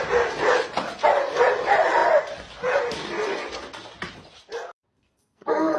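Dogs vocalizing in a run of drawn-out, pitched calls. The sound cuts out for under a second about four and a half seconds in, then another dog starts a long call.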